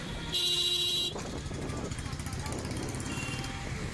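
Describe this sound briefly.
Street traffic of motorcycles, scooters and cars running.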